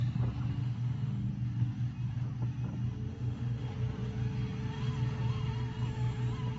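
A boat motor running with a steady low hum. A fainter, higher steady tone joins about three seconds in.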